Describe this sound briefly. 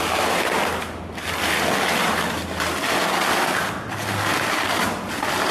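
Aluminium foil crinkling and tearing as hands peel it off a baked fish parcel.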